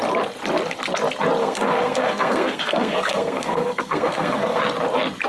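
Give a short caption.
A ladle stirring lomi broth in a wok.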